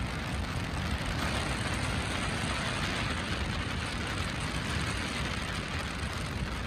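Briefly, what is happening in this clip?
Steady road noise of a car in motion: tyres on asphalt and wind, a low rumble under an even hiss.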